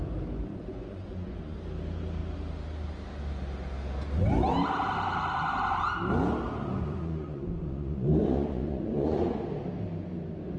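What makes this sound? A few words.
police siren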